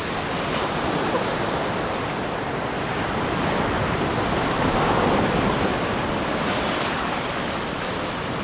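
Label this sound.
ocean waves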